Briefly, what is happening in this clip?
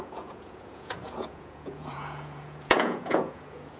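Hand tools at work on an old car.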